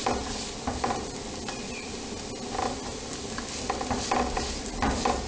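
Chopped onion sizzling in oil in a non-stick frying pan, with a spatula scraping and pushing it around in about seven short, irregular strokes over a steady frying hiss.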